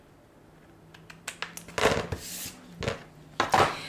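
Scissors snipping through a clear acetate plastic strip: a few short, sharp snips and crackles after about a second of quiet, the loudest about two seconds in and again near the end.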